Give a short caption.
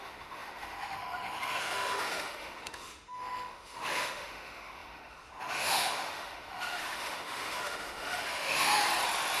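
Tamiya CC01 RC truck's stock brushed electric motor and drivetrain whining in repeated bursts of throttle on a 3S LiPo battery, its tyres scrubbing on tile as it spins donuts.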